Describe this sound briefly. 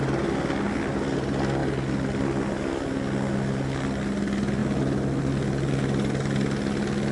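Helicopter approaching.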